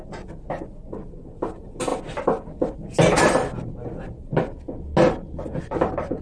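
Scattered light knocks and clinks of momo-making utensils, a wooden rolling pin working on a wooden board among steel pots and plates, with louder knocks about three and five seconds in.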